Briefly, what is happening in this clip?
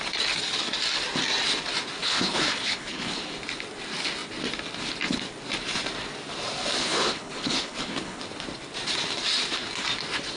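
A sheet of lined notebook paper rustling and crinkling as hands fold and crease it. The sound is faint, with many short irregular crackles and soft taps over a low steady hiss.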